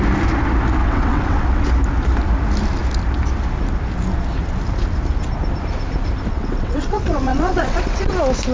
pond covered with thin, smooth ice, collecting and throwing small stones on to the surface, passers-by chatting, cars passing